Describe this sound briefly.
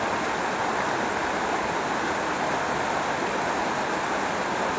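Small waterfall pouring steadily onto rock and onto a person sitting in its flow, a constant, even rushing of water.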